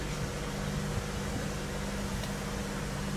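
Tour boat's motor running steadily under way, a constant low hum.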